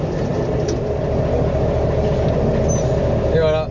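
MAN KAT1 truck's air-cooled diesel engine running steadily at low speed, heard from inside the cab.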